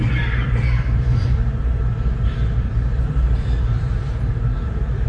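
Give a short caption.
Steady low rumble of room noise in a silent prayer hall.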